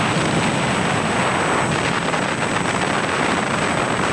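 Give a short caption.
Onboard audio of an FPV model aircraft in flight: a steady rush of wind on the camera's microphone mixed with motor and propeller noise, with a thin, steady high whine.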